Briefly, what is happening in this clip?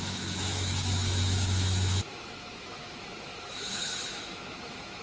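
20 W JPT fiber laser marking machine running while it engraves a photo into a steel dog tag: a steady high-pitched whine and hiss.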